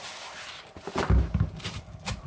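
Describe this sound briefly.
Nylon fabric rubbing and rustling as folding knives are slid by their steel pocket clips onto the edge of a padded knife roll.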